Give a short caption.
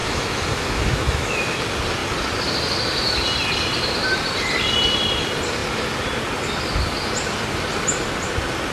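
Outdoor ambience: a steady rushing background noise with short high chirping calls scattered throughout.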